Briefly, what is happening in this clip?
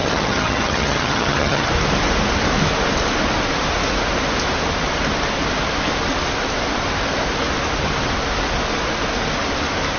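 Steady rain falling, an even hiss.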